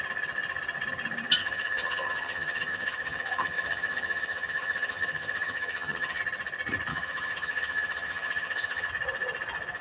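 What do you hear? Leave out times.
A heap of straw burning, with scattered small crackles, over a constant high-pitched drone.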